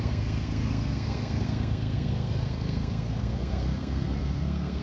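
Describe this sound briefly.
Street traffic.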